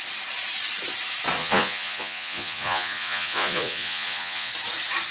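Beef, onions and green onions sizzling steadily over high heat in a nonstick frying pan as they are stirred and tossed. A metal spoon knocks sharply against the pan about one and a half seconds in and again near the end.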